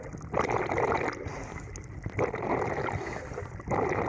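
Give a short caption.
Gurgling of a scuba diver's exhaled bubbles heard underwater, in a run of irregular bursts.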